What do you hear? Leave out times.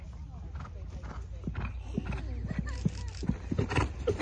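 Wind rumbling on the microphone under low voices and a short laugh.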